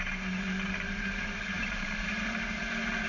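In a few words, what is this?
race car engine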